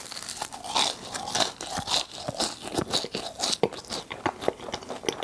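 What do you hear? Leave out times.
Close-miked crunching and chewing of a crisp fried churro, with dense, rapid crackles of the crust breaking between the teeth.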